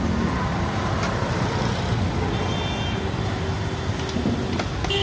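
Steady low rumble of road traffic and vehicle engines, with a few faint short clicks.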